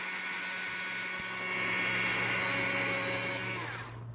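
Chainsaw running at high revs while carving wood, loudest in the middle, then throttled back to idle about four seconds in, its pitch falling to a low steady hum.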